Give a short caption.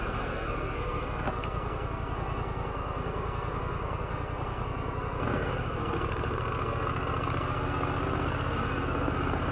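Honda Rebel 1100's parallel-twin engine running steadily.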